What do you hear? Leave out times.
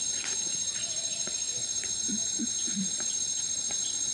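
Steady high-pitched chorus of insects, with a few sharp pops from a tepee log campfire just catching.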